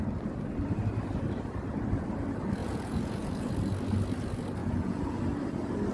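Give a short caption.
Wind noise on the microphone of a phone carried on a moving road bike, with tyre and road noise beneath.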